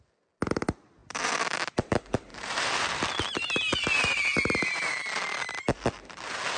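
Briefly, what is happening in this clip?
A Happy Family 'Storm Warning' 52-shot consumer firework cake firing: rapid shots and bursts with long stretches of crackling, in about three volleys with short pauses between them. A falling whistle sounds during the last volley, and the firing ends shortly before the close.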